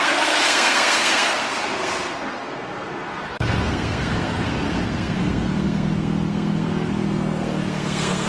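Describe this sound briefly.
Busy road traffic, mostly motorbikes and cars passing in a steady stream.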